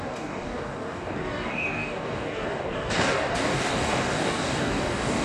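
Car assembly line noise: a steady mechanical hum and rumble of machinery. A broad hiss joins about two and a half seconds in and makes it louder.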